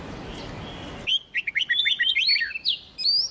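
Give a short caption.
Red-whiskered bulbul and oriental magpie-robin songs.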